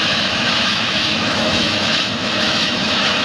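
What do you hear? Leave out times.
Challenger MT775E rubber-tracked tractor's diesel engine running steadily under load, pulling a ten-furrow reversible plough through stubble.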